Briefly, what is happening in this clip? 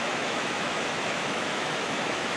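Rocky mountain stream running over riffles.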